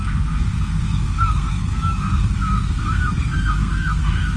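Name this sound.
birds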